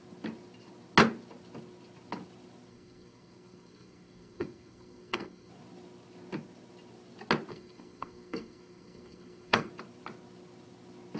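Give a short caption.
Wire door of a plastic pet carrier clacking against its frame again and again as a cat inside pulls it shut and it swings open: irregular sharp clacks, a handful of loud ones among many lighter taps.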